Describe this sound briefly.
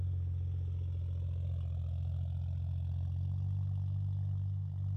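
Several tuned BMW performance cars, one after another: engines accelerating hard, the pitch climbing and dropping back at each gear change.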